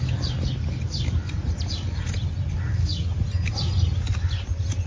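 Small birds chirping in short, falling chirps, one or two a second, over a steady low hum. A few sharp clicks come from a blade prying at an old iron horseshoe on a horse's hoof.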